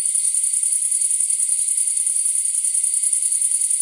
Dekerta, Kraków, Poland - (834 AB) Night crickets only
Processed excerpt with a sound of a night crickets only.
AB stereo recording (17cm) made with Sennheiser MKH 8020 on Sound Devices Mix-Pre6 II.
województwo małopolskie, Polska, 30 July 2021, ~01:00